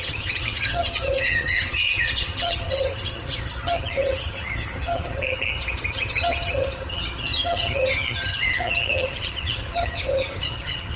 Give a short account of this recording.
Reed warblers (Drosselrohrsänger) and Cuckoo (Kuckuck) south of Wuhle pond, sound aspects of a small Berlin inner-city river, (Sony PCM D50, Primo EM172)